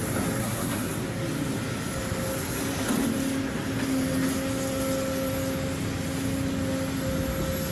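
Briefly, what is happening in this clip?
Sumitomo hydraulic excavator working: its diesel engine runs steadily under load, with a whine that comes and goes and rises and falls as the hydraulics work. A few sharp knocks are heard.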